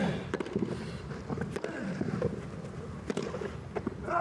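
Tennis rally on a grass court: racket strings striking the ball in sharp knocks, one every second or so as the players trade shots, over a hushed crowd.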